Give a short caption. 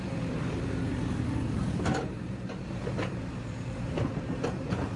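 Kobelco hydraulic excavator's diesel engine running steadily under digging load, its note swelling and easing as the arm works. Repeated sharp knocks and clatters come from the steel bucket scraping and biting into clumpy soil and stones.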